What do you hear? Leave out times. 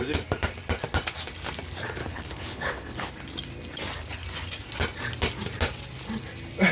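Small dog playing with a toy, making faint dog noises among many quick clicks and scuffs.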